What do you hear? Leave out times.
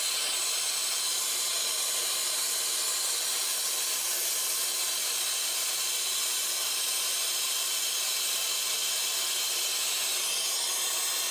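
Brazing torch flame hissing steadily while it heats a copper line joint on an air-conditioner A coil for silver soldering.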